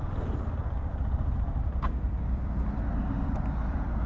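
KTM 390 Adventure's single-cylinder engine running at low speed, a steady low rumble with road and wind hiss over it. A single short click comes about two seconds in.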